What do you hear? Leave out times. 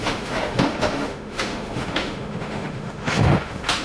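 Plastic sheet of a large vinyl wall sticker rustling and crinkling as it is held back and rubbed onto the wall with a cloth, in irregular scratchy bursts.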